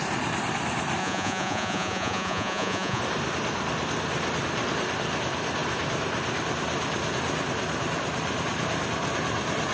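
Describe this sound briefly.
Mobile rice mill running steadily: the diesel engine that drives it and the hulling and polishing machinery give one loud, even running noise.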